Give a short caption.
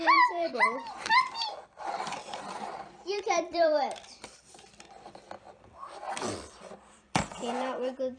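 A young child's high-pitched wordless play noises and squeals, rising and falling in pitch.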